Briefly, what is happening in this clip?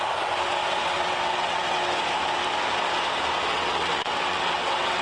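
Mobile transformer-oil purification unit running while it dehydrates oil: its pumps and motors give a steady mechanical whir with a constant hum.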